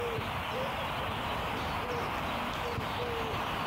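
Low, short hooting bird calls repeated several times over a steady outdoor background hum, with two soft thuds of a football being touched on artificial turf; the second thud, near the end, is the loudest sound.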